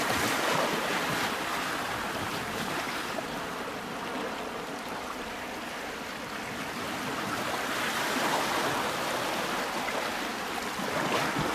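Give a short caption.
Ocean waves washing in and drawing back.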